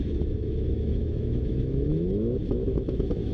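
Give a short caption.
Mitsubishi Lancer Evolution X's turbocharged 2.0-litre four-cylinder running through a MagnaFlow exhaust with a test pipe, revving and accelerating hard.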